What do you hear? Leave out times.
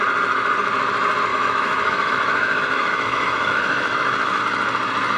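Portable sawmill's engine running steadily at an even speed while a log is milled into lumber.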